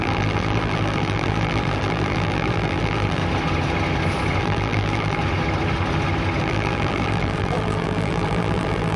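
Fishing boat's engine idling steadily, a constant low rumble.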